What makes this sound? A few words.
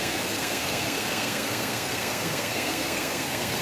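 water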